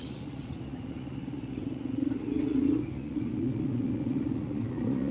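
Steady low rumble and hum in the background, with a brief soft hiss just under half a second in.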